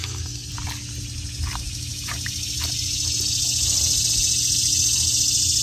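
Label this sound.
insect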